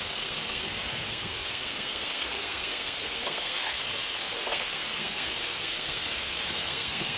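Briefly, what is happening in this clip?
Steady high hiss of forest background.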